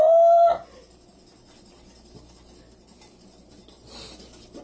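A woman's long held vocal note, a mock race-car noise, rising slightly in pitch and cutting off about a second in. After it, the faint ticking and scraping of a wire whisk beating egg whites in a bowl by hand.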